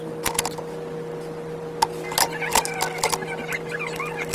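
Light clicks and taps of small phone parts handled during an iPhone 7 teardown: display flex connectors and a small metal bracket worked loose and the screen assembly lifted off the frame. The clicks come scattered and irregular, the sharpest a little past halfway.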